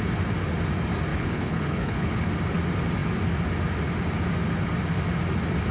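Steady cabin noise of a Boeing 787-8 in flight, heard from a window seat over the wing: a constant low rumble of its Rolls-Royce Trent 1000 engines and the airflow.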